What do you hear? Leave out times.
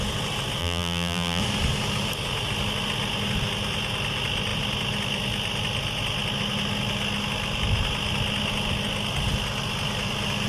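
Farm tractor engine idling steadily.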